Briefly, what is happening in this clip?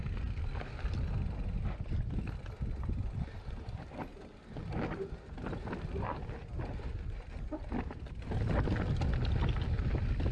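Wind buffeting the action-camera microphone over the rumble of mountain-bike tyres rolling on a rocky dirt trail.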